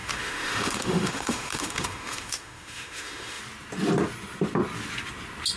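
Handling noise while the camera is repositioned: scattered light clicks and taps, two duller knocks about four seconds in, and a sharp click near the end.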